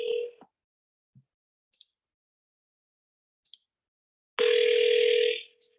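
Telephone ringback tone on an outgoing call: two rings about six seconds apart, each a steady tone lasting a second or two, with a few faint clicks in between.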